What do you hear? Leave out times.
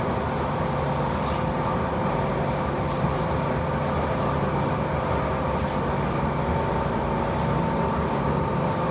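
Cabin noise of a Kawasaki C151 MRT train running on the rails, a steady rumble with a whine from the traction motors.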